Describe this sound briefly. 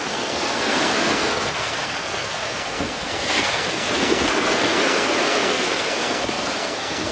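Ocean surf breaking and washing onto a beach, with wind.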